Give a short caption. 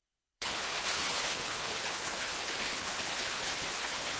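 Static hiss of video playback with no recorded signal, the sound that goes with TV snow.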